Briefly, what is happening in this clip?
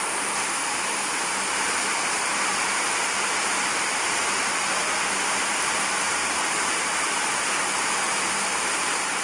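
Maruti Plastotech ring twister (yarn doubling machine) running, its many spindles spinning at speed in a loud, steady rushing whir, mostly high-pitched, with a faint low hum beneath.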